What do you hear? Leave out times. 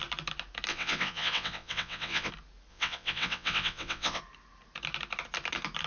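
Continuous fast typing on a mechanical keyboard fitted with stock NovelKeys x Kailh BOX Heavy Dark Yellow linear switches (70g/80g), in an aluminum KBDfans Tofu 65% case with an aluminum plate and GMK keycaps. The keystrokes come in dense runs broken by several short pauses.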